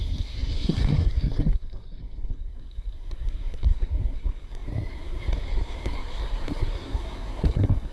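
Wind rushing and buffeting on the microphone of a rider speeding down a zipline, in uneven gusty swells with no clear tone.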